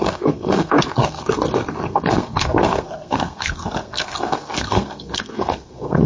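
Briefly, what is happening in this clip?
Close-miked eating: wet chewing, lip smacks and crisp crunching bites, irregular and continuous, as crispy pata (deep-fried pork knuckle) and boiled egg are eaten by hand.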